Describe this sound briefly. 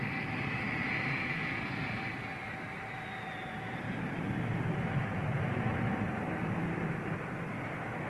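Jet airliner engines running on the runway.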